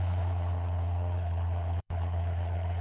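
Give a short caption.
Skip Barber open-wheel formula race car's engine running steadily at low speed, heard from on board.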